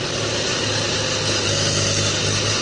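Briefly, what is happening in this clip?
Tractor diesel engine running steadily with a constant low hum.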